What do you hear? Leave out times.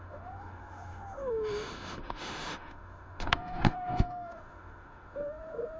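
A domestic cat growling in long, drawn-out yowls that slide slowly in pitch.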